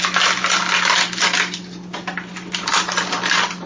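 Stiff clear plastic blister packaging crackling and clicking as it is handled and pried open by hand, in two runs of rapid clicks with a short pause between them.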